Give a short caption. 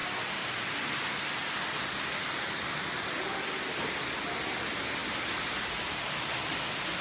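Underground waterfall inside a cave, water falling and splashing onto rock with a steady, unbroken rush.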